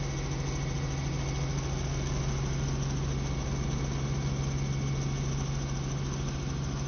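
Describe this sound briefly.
Helicopter in flight heard from inside the cabin: the engine and rotors make a loud, steady, unchanging drone with a strong low hum.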